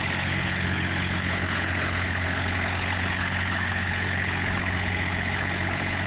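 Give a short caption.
John Deere 4300 compact tractor's three-cylinder diesel engine running steadily as the tractor drives and turns, with a steady high whine over the engine note.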